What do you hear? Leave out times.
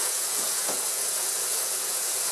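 Vacuum filtration rig: a loud, steady hiss as the vacuum draws through a fritted glass filter funnel.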